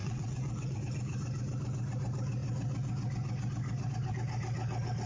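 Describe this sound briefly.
5.3-litre GM V8, newly swapped into a 1965 Chevrolet Impala, running steadily without revving.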